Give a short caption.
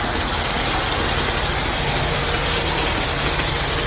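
Ready-mix concrete truck's engine running steadily, a constant rumble as the truck discharges concrete down its chute.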